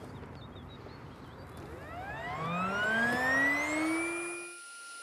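A motor winding up, its whine rising steadily in pitch for about two and a half seconds over a rushing noise. Both stop abruptly near the end, leaving a thin steady high tone.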